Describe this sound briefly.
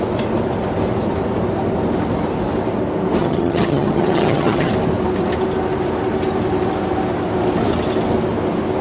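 A bus running with a steady hum.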